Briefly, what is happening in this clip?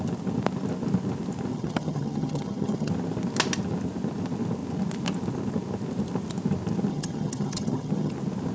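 Wood campfire burning: a steady low rush of flame under frequent small crackles.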